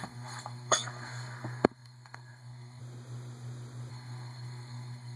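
Pull-chain switch on a vintage Evergo ceiling fan being pulled to shut the fan off for a spin-down: the chain rattles and clicks about half a second in, ending in one sharp switch click about one and a half seconds in. A steady low hum continues underneath.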